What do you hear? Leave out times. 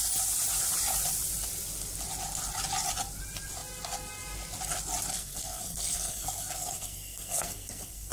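Ground spices frying in hot ghee and butter in a kadhai, sizzling while a steel spoon stirs them and clinks against the pan.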